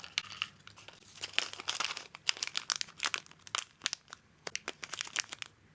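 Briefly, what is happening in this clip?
Crinkling of small clear zip-lock plastic bags being handled.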